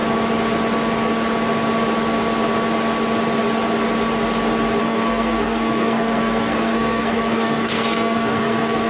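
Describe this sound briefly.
TIG welding arc hissing steadily on a stainless steel tube over a steady electrical hum from the welding set.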